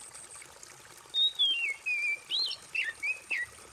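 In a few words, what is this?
magpie-robin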